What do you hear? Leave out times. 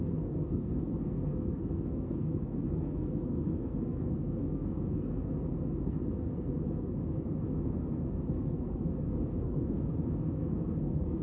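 Steady cabin drone of an Airbus A320neo in the climb: its Pratt & Whitney PW1100G geared turbofans and the airflow over the fuselage make an even low rumble, heard from a seat beside the wing.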